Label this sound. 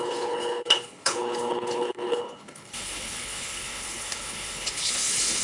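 sharpening machine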